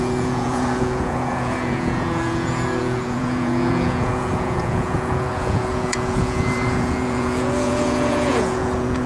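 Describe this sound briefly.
Electric motor and propeller of a radio-controlled PA Extra MX aerobatic model plane.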